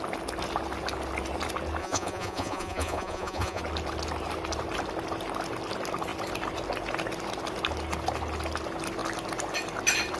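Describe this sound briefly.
Thick curry simmering in a pan, its bubbles popping in a steady crackle, over a faint steady hum.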